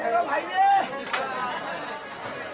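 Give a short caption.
People's voices talking.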